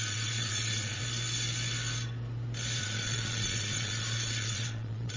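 Hope RS4 centerlock road hub's two-pawl freehub clicking fast and steadily as the driver body is spun by hand, the pawls ticking over the ratchet ring. The clicking drops out briefly twice. A steady low hum runs underneath.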